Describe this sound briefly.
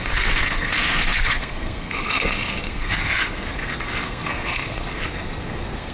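A hooked pike thrashing at the surface by the fishing line, making a few short splashes.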